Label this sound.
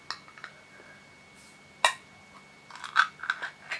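clicks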